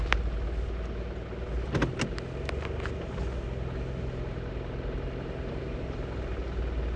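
A car moving slowly on a gravel road: steady low engine and tyre rumble, with a few light ticks about one and a half to two and a half seconds in.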